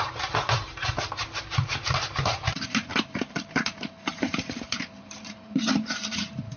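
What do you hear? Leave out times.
Fish pieces being tossed and turned by hand in a bowl of dry flour coating, with irregular knocks against the bowl and rustling, over a faint steady hum.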